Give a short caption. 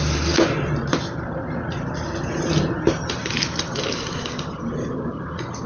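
Plastic courier mailer rustling and crinkling as hands handle and turn it over, with a few sharp knocks.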